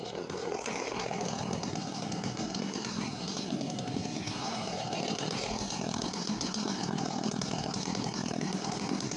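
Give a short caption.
Husqvarna 450e two-stroke chainsaw revved a few times.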